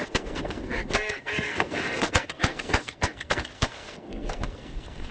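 Duck quacks and honks, a run of short curved calls, with many sharp cracks and clicks mixed in.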